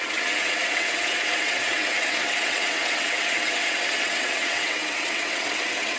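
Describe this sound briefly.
Metal lathe turning aluminium bar stock.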